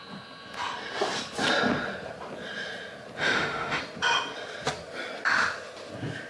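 A woman breathing hard, out of breath right after a 30-minute run, in a string of separate breaths, with one louder breath late on.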